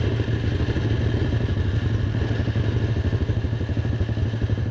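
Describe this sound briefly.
Dirt bike engine idling steadily.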